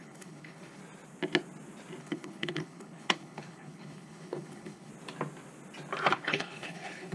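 Irregular clicks and light knocks of a printed circuit board and small hand tools being handled and set down on a wooden workbench, with a busier patch of clatter about six seconds in.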